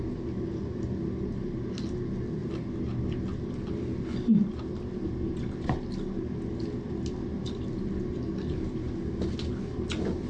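Mukbang eating sounds: chewing and lip smacks and hands picking at rice and chicken, heard as scattered small wet clicks over a steady low hum. A short, loud pitched blip comes about four seconds in.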